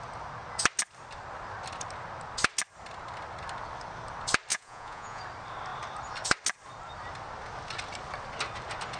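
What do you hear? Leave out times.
Pneumatic stapler firing staples through wire mesh into a wooden frame, about eight sharp shots.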